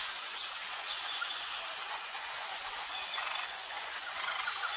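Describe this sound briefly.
Forest ambience with a steady high-pitched insect chorus pulsing at a regular beat.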